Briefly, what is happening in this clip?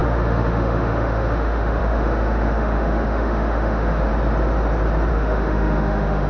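Cockpit sound of a Diamond DA40 single-engine light aircraft on final approach and landing: a steady engine-and-propeller drone over rushing airflow.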